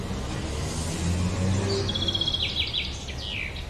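A bird chirping in a quick run of short notes and falling sweeps about halfway through, over a steady low rumble.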